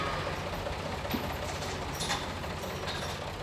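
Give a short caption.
Case/David Brown 885 tractor engine running steadily as its front loader brings in and tips a scoop of sawdust.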